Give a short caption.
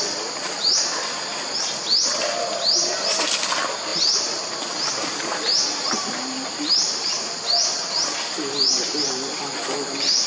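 Outdoor insect chorus.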